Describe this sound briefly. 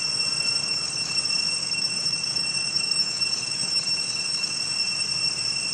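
Steady high-pitched insect drone: one unbroken shrill tone with a fainter overtone above it, over a low steady hum.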